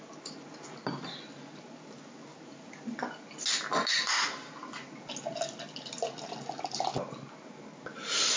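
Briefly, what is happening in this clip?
Table sounds during a meal: chopsticks clicking against plates.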